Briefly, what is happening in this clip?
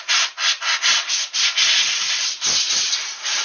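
Fast, repeated scraping and rubbing strokes of a hand tool worked over the plastic chassis of a stripped laptop base.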